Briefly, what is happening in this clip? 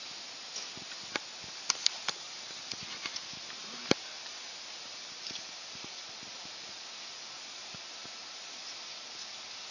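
KiHa 48 diesel railcar rolling slowly into a station.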